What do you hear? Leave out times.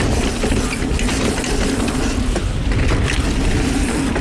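Kona Honzo ST hardtail mountain bike rolling over a dry dirt trail.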